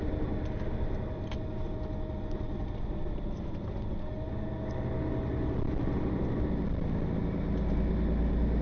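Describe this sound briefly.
Mercedes-Benz Citaro Facelift city bus's diesel engine driving in service: it pulls up in pitch, eases off and pulls again several times, with a steady whine riding over the engine.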